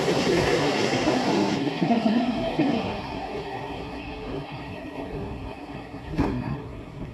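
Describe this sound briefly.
EF65 electric locomotive and two Hoki hopper wagons passing fast, their wheels clattering over the rail joints.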